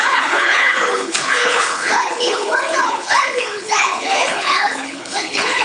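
A roomful of young children chattering and calling out all at once, their high voices overlapping without a pause.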